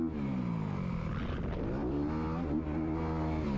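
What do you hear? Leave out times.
Dirt bike engine under riding load, its pitch rising and falling over and over as the throttle is opened and rolled off through the jumps and turns of a motocross track.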